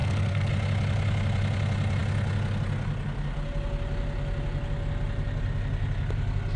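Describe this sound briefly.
New Holland 7840 tractor's diesel engine idling steadily.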